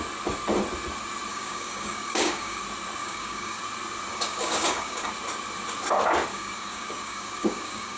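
A few sharp knocks and clinks from a glass-lidded steel pot of shijimi clams simmering on a gas stove: one about two seconds in and a louder cluster about five and a half seconds in, over a steady faint hum.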